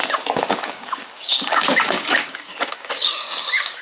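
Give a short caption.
A hen flapping her wings and scrabbling inside a plastic pet carrier as she is pulled out.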